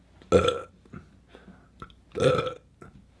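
A man burping twice, about two seconds apart, each burp short and loud.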